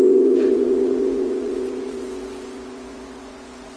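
Galvanized steel tank drum, tuned to a C Hindu scale, with several of its low notes ringing on together after the last strokes and fading away slowly and evenly.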